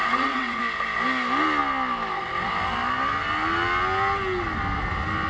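Sport motorcycle engine accelerating through the gears: its pitch climbs and drops twice in quick succession, then climbs in a longer pull and drops at a shift about four and a half seconds in before running more steadily. Wind noise rushes over the microphone as speed builds.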